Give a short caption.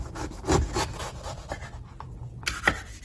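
Chicken sizzling on a wire grill over a gas burner.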